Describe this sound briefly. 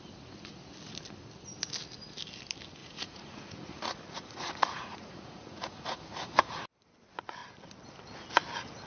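Knife slicing through an onion onto a small chopping board: irregular crunches and sharp taps of the blade on the board, over the crackle of a wood campfire.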